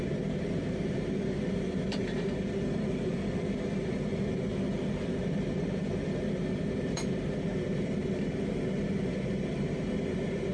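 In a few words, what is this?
gas torch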